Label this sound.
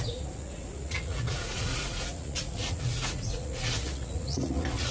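whetstone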